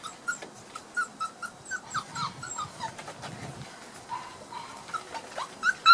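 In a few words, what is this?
puppy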